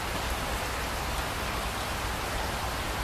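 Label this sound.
rain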